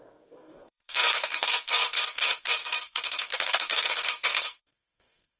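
Kitchen knife dicing a cucumber on a plastic cutting board: a quick run of sharp chopping knocks, with a short break in the middle, stopping a little before the end.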